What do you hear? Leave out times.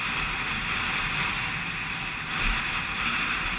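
Wind rushing over a helmet-mounted action camera's microphone and tyres rolling over gravel as a Specialized Big Hit downhill mountain bike descends at speed.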